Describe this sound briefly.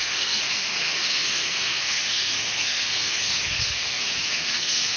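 A large migrating flock of birds calling all at once.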